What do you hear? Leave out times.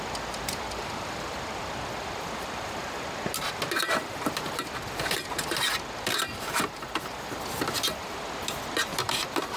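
Handling noise from packing cookware into a metal cabinet drawer.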